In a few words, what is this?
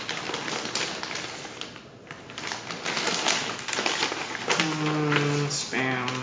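packaging wrapper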